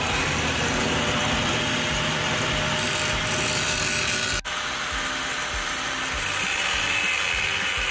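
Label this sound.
angle grinder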